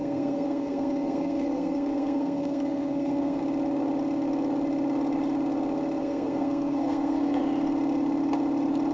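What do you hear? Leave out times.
Rotor of a bench-top generator-coil test rig spinning at about 1,065 rpm, giving a steady mechanical hum.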